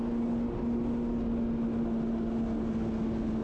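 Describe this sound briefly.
Yamaha FXHO WaveRunner's engine running steadily while under way on the water.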